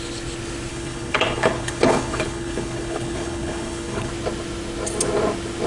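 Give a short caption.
Handling noise from small tools being used on a turntable's metal deck.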